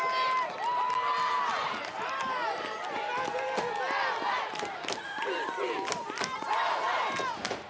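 Crowd of spectators and players in a stadium, many voices shouting and calling out at once in long drawn-out calls, overlapping into a steady hubbub.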